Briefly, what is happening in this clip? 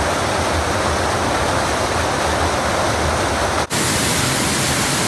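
Steady rushing water of a waterfall.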